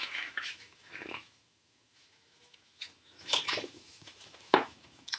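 Paper pages of a picture book being turned and flipped: faint rustling in two short spells with a few soft taps.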